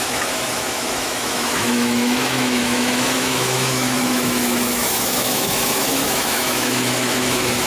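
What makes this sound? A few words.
vacuum cleaner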